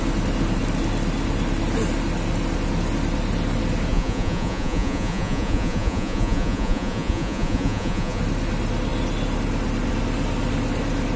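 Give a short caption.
Engine of a small passenger engine boat running steadily under way.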